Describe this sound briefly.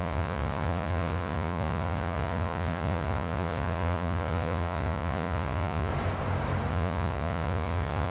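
Laminar airflow cabinet's blower running steadily: an even rush of air with a low motor hum.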